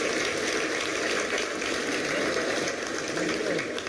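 A conference audience applauding: a dense, steady crackle of many hands clapping through the whole pause.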